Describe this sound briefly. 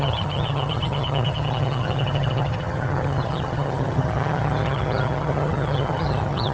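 Diesel freight locomotive approaching slowly.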